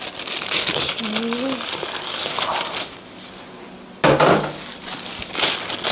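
Disposable plastic glove crinkling and rustling as a gloved hand works over freshly grated cucumber, with a single sharp knock about four seconds in.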